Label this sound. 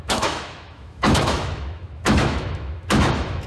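pistol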